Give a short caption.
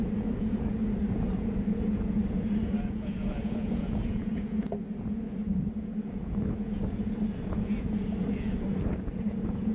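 Steady wind rushing over a bicycle-mounted action camera's microphone, with a continuous low tyre-on-asphalt hum, as the bike rolls along in a pack of racing road bicycles.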